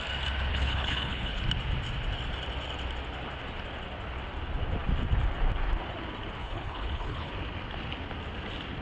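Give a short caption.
16mm-scale garden railway trains running on the track: the steady sound of small model locos and their wheels.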